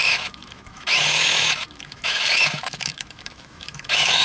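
Electric sewing machine stitching through heavy cotton denim in about four short runs, stopping and starting between them. Each run carries a steady motor whine that rises a little as it speeds up.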